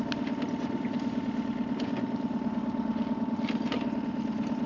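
Small outboard motor running steadily at trolling speed, a low, even drone. A few light clicks sound over it.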